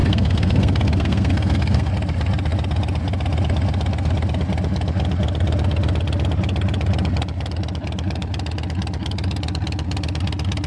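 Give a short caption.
Harley-Davidson Dyna Street Bob's Twin Cam 96 V-twin running through Vance & Hines aftermarket pipes.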